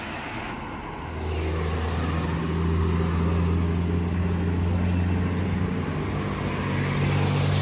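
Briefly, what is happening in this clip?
Street traffic.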